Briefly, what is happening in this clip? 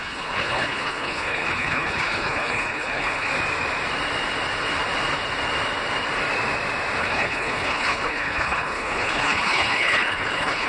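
Interior running noise of a Kawasaki R160B subway car moving through a tunnel: a steady rumble of wheels on rail with a faint high whine.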